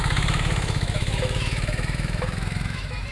Saundatti, Crossroads, Children and percussions
India, Karnataka, Saundatti, crossroads, horns, children, percussions